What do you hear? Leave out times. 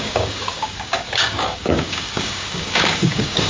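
Thin plastic rain poncho crinkling and rustling as it is handled, in irregular crackles with a few sharp clicks.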